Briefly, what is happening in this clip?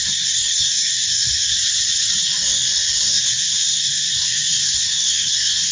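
Cicada chorus in the forest canopy: a steady, loud high-pitched buzz that never lets up, with a few faint short squeaks now and then.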